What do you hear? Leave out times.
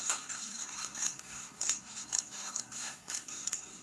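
Sheets of craft paper being handled on a hard tabletop: irregular rustling with scattered sharp clicks and taps.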